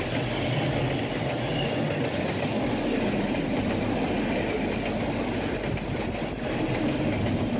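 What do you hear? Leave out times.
A freight train of container wagons passing at close range, its wheels running loudly over the rails.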